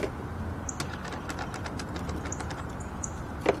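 Steel sockets clicking and clinking against each other and the plastic case as a hand sorts through a socket set: a run of light, irregular clicks, with a louder click just after the start and another near the end.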